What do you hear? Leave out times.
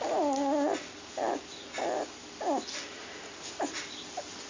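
A 13-day-old rough collie puppy whimpering.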